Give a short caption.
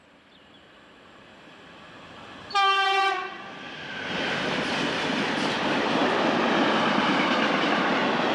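Freight train of car-carrier wagons loaded with vans approaching and passing close by at speed.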